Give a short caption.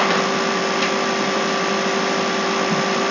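Steady electrical hum and hiss, broken by a few short faint taps.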